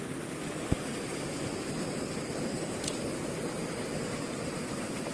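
Primus remote-canister gas camping stove burning steadily under a pot of water, a low even rushing roar as the water heats towards the boil. A single soft thump about a second in.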